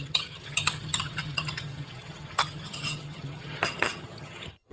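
Beaten egg frying in a wok with a light sizzle, while a slotted plastic spatula knocks and scrapes against the pan in about ten sharp, irregular clicks. The sound cuts off suddenly near the end.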